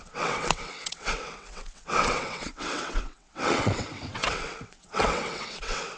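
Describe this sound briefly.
A runner's heavy, rhythmic breathing, with steady, even breaths at running pace, close to the microphone.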